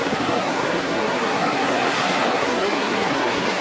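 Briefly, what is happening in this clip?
Steady wind noise on the microphone, with a few louder rushes that swell and fade.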